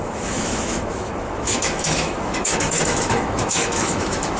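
Dishes and utensils clinking, about eight light, irregular clicks and clinks in a burst of about two seconds.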